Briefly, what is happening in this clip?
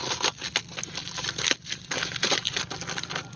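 Plastic film wrapped around a new motorcycle tyre crinkling and crackling irregularly as a hand pulls and peels at it.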